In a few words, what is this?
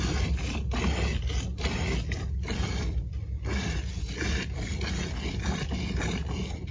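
milking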